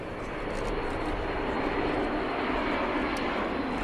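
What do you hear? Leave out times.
Jet engines of large four-engine military aircraft, a KC-135 tanker and a C-17 transport, flying overhead: a steady rushing engine noise with a deep rumble.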